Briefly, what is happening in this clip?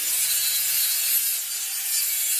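Handheld Black & Decker circular saw cutting through plywood, a steady hissing rasp of the blade in the wood.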